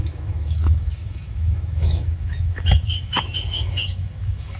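Insects chirping in short runs of high, evenly spaced pulses, over a low steady hum, with a few sharp clicks.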